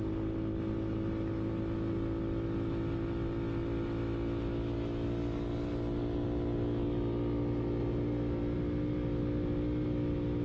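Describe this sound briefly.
Motorcycle engine running under way, holding a steady speed.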